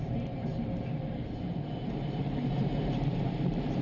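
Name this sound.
tractor engine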